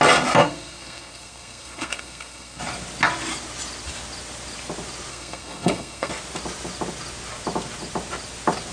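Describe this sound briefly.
A long metal tool knocking and scraping against the steel legs and seat pan of an upturned vintage metal stool: irregular clanks and short scrapes.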